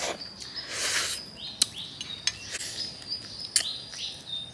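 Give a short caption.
Cooked crayfish being eaten by hand: shells crackling and clicking as they are peeled.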